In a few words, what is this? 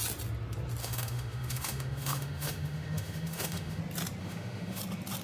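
plastic wrap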